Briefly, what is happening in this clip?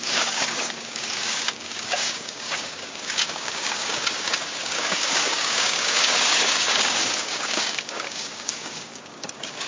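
Plastic garbage bags and cardboard boxes rustling and crinkling as hands dig through a dumpster, with packaged items and bottles knocking together. A steady low hum runs underneath.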